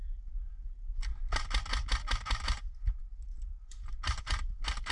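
Airsoft rifle fire: rapid sharp shots, several a second, in two strings, the first starting about a second in and the second about four seconds in.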